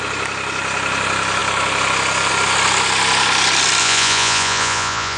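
Massey Ferguson 231 tractor's three-cylinder diesel engine running as the tractor drives up, growing louder to a peak about two and a half to three and a half seconds in, then easing slightly.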